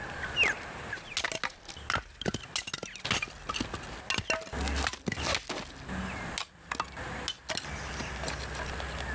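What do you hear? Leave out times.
Birds chirping.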